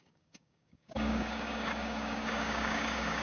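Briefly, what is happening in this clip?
Metal lathe running while turning down a cast iron slug to diameter.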